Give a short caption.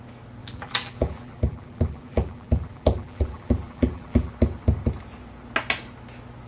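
Clear plastic stamp sheet crinkling as a clear stamp is peeled off its backing and handled.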